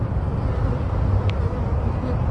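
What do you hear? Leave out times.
A collected honeybee colony buzzing steadily, a dense cluster of bees massed around the opening of their new box.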